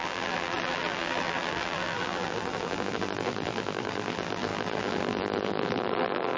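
Engine of an old small motorcycle approaching, its fast, even pulse growing steadily louder over the last few seconds.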